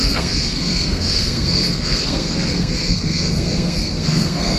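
Insects chirping outdoors: a high, evenly pulsed chirp repeating about two to three times a second, over a low steady rumble.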